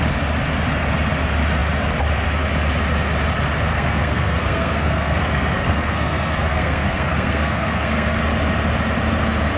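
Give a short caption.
Komatsu D51PX-22 crawler dozer's diesel engine running steadily while it grades backfilled dirt.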